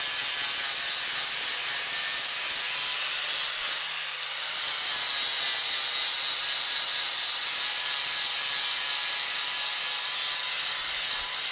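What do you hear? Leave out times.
DeWalt angle grinder with an abrasive disc grinding down a weld on a steel chrome bumper, running continuously. The grinding sound dips briefly a few times as the disc eases off the metal.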